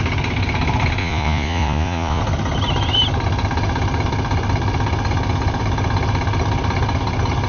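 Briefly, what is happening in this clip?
Tractor diesel engine running steadily.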